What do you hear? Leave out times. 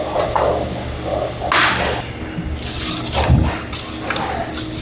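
Clattering of food-factory kitchen work: irregular knocks and clinks of metal trays and utensils over a steady low machine hum.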